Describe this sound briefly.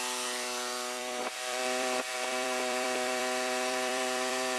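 Allis-Chalmers 410 garden tractor engine running hard, driving a rear-mounted rototiller through soil.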